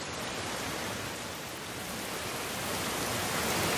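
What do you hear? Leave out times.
Heavy rain falling, a loud steady hiss that swells and eases in waves.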